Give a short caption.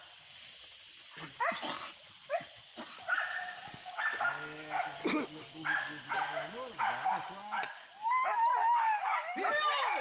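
Several hunting dogs yelping and barking.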